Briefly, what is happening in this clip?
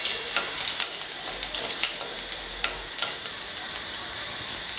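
Chopped onions sizzling in very hot oil in a steel kadhai, with frequent sharp clicks and scrapes from a steel ladle stirring them against the pan. The oil is hot enough that the onions start to scorch as soon as they go in.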